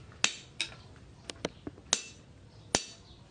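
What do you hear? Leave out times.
Machete blade, forged from a tractor disc-plough disc, chopping down onto wire laid across a steel post: about a dozen sharp metal-on-metal clacks at irregular intervals, a few in quick succession, some ringing briefly. It is a sharpness test, the edge cutting through the wire.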